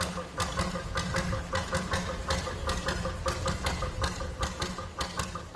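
Slow-turning diesel engine of a traditional working narrowboat running at low speed, its exhaust beating about three times a second over a low rumble, fading away near the end.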